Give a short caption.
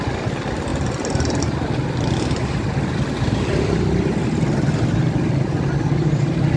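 Busy street traffic dominated by motorcycle engines running steadily.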